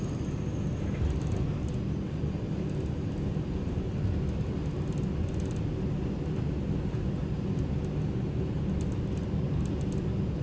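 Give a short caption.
New York City subway train running on elevated track, heard from inside the car: a steady low rumble of wheels on rail.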